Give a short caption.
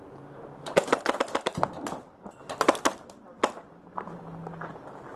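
Airsoft rifle firing.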